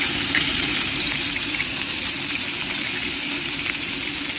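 Chapli kebabs (spiced ground-meat patties) sizzling as they fry in a shallow film of oil in a pan: a steady hiss with occasional small crackles.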